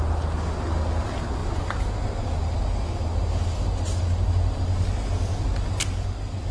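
Kenworth truck's 16-litre diesel engine running steadily, a low rumble with no revving. Three short faint clicks come through at about one and a half, three and a half and five and a half seconds in.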